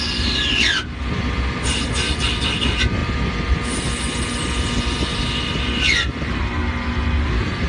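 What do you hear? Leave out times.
CNC machining center cutting a brass worm shaft on its fourth axis.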